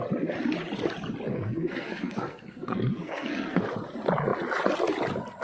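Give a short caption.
Water splashing and gurgling around a wooden banca as it is paddled along a river, the wooden paddle blade dipping into the water and dripping.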